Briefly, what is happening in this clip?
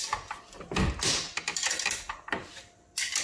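Irregular metallic clicks and clinks of a hand wrench on steel bolts, tightening the bolts that hold a pool booster pump's motor to its housing. The clicks come in clusters.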